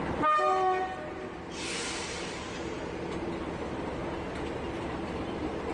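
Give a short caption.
Railway coaches rolling past with light clicks from the rails.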